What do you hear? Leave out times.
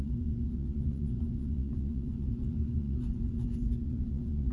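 Wax crayon scratching across a coloring-book page in short, faint strokes, over a steady low hum.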